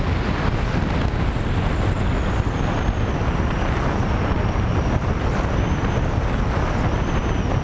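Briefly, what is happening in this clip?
Wind rushing over the onboard camera of an FPV aircraft in flight.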